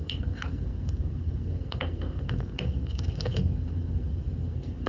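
Light clicks and taps of small plastic pots and bottles being handled and set down, a handful of sharp ticks spread out with a short cluster near the middle.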